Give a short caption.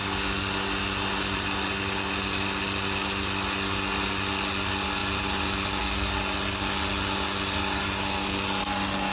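Small electric vacuum pump running steadily, a motor hum and whirr, pumping air out of a glass-bottle discharge tube through its hose.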